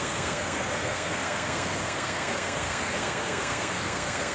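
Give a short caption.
Walnut hulling line running: the steady mechanical din of conveyors, rollers and tumbling walnuts, with a rushing noise like spraying water.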